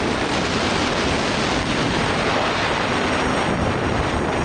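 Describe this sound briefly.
Electric motors and propellers of an FPV quadcopter heard from its onboard camera: a steady whirring rush mixed with wind noise, swelling and easing several times.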